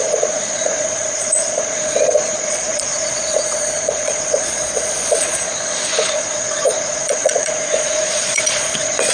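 Spine of a pair of scissors scraping a ferrocerium fire-starter rod in about a dozen short, scattered strokes, shaving off metal powder to light. Insects trill steadily behind.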